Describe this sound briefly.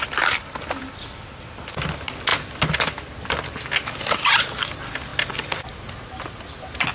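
Banana flower bracts being peeled off by hand.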